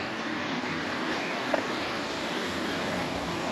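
Steady outdoor background noise: an even rush with no distinct events.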